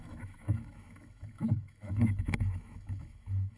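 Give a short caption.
Kayak being paddled through choppy sea: water sloshing and splashing against the hull and paddle. Irregular low rumbling thumps, with a few sharper splashes.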